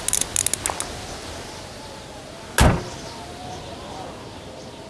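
A quick run of sharp clicks and taps in the first second, then a car slamming shut with one loud thud about three seconds in.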